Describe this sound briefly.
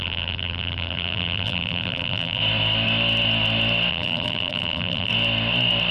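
Chainsaw running at high speed with a steady pitch, cutting.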